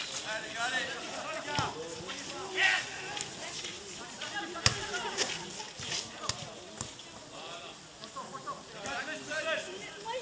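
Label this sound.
football match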